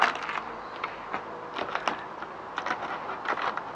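Brown plastic parcel tape on a cardboard box being picked at and cut open by hand: irregular small crackles and scratches, coming a few at a time.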